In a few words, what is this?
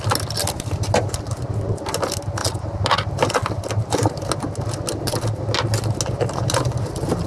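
electric ratchet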